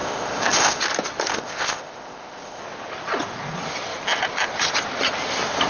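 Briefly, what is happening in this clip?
Small parts of an MX-80 pistol crossbow being handled and fitted together.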